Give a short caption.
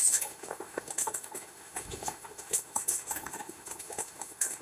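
Rain dripping and pattering around a sunflower-seed feeder while small birds peck and rustle in the seeds, giving irregular sharp ticks and clicks.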